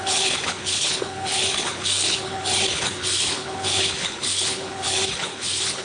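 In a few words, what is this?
paper bowl machine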